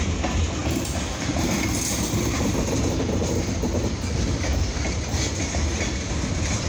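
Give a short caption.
Freight cars of a Pan Am Railways local train rolling past, their wheels clicking over the rails over a steady low rumble.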